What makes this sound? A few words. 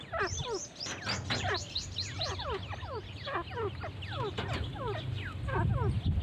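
gray francolin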